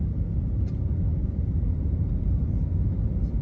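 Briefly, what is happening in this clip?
Cabin noise of an Airbus A321neo rolling on the ground before take-off: a loud, steady low rumble of jet engines and wheels on the runway.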